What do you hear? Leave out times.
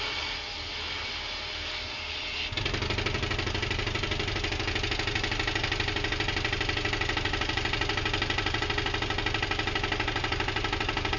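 Guardrail pile driver with a built-in air compressor.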